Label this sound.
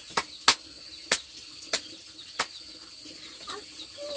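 hand clap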